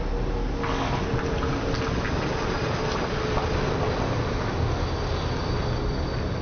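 Infiniti Q45's V8 engine running hard as the car pulls away across wet gravel, very loud throughout. About half a second in, a louder rushing noise sets in as the car gets moving.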